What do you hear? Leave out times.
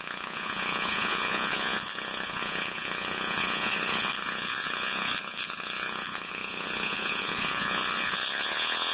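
Racing riding lawn mower engines running loud and rough, heard close up from the driver's helmet, with other mowers' engines alongside.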